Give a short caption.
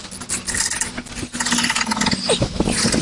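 Aerosol spray-paint can hissing in short, irregular bursts, with small clicks and rattles in between.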